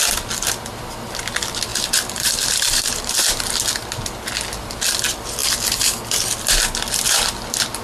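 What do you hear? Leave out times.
Sealed trading-card packs being torn open by hand: plastic wrappers ripping and crinkling, with scattered light clicks as cards are handled.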